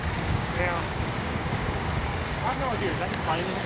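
Wind noise on the microphone, a steady rush, with faint voices about a second in and again near the end.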